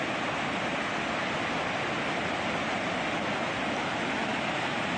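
Steady rushing of a river in flood, running high and choppy.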